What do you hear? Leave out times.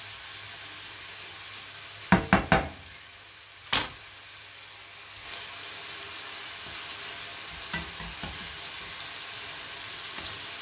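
Köfte sizzling steadily as they fry in a nonstick pan, with clicks and scrapes of a fork and spatula turning them.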